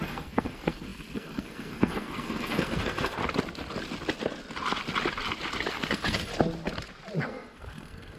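Mountain bike rattling over a rough trail, with tyre noise and a stream of sharp knocks and clatter from the bike and the ground. The clatter eases somewhat about two-thirds of the way through.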